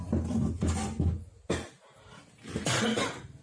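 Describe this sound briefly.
A person coughing several times in short separate bursts.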